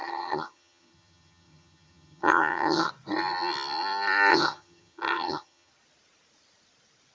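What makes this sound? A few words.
camel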